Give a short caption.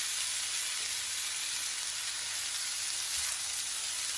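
Raw rice grains frying in a wok, stirred with a spatula: a steady sizzle with the rustle of grains being tossed, and a few soft knocks of the spatula against the wok.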